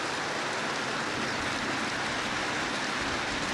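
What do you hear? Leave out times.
G scale model freight train rolling past on the garden-railway track: the steady rattling hiss of many small wheels running on the rails.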